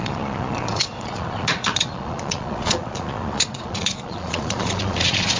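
Scattered sharp metallic clicks and clinks of tools and smoker parts being handled, about a dozen over a few seconds, over a low steady hum.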